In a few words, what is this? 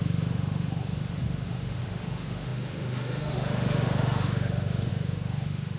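road traffic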